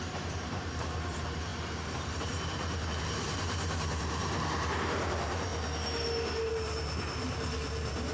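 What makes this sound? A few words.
diesel train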